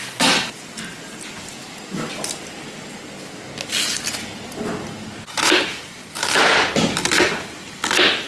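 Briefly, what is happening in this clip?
Kitchen knife chopping on a cutting board: a few scattered knocks and clatters.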